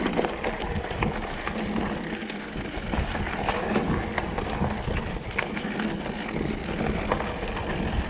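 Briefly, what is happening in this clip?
Mountain bike being ridden over rocky dirt singletrack: a steady crunching rumble of tyres on dirt and loose stones, with frequent clicks and rattles from the bike over the rough ground.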